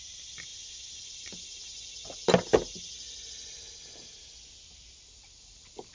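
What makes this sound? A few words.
hand tools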